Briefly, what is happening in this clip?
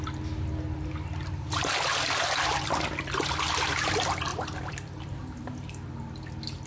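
Clarias catfish splashing at the surface of a cement tank as they crowd together.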